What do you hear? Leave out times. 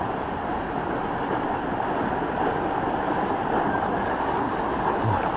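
Fast-flowing muddy floodwater rushing steadily through a normally dry desert creek, swollen by heavy rain.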